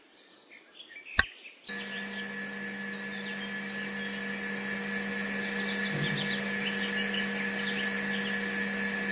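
A small switch clicks about a second in, and a small electric motor starts half a second later, running with a steady hum that grows slightly louder as it drives a miniature water pump through a rubber-band belt. Birds chirp faintly in the background.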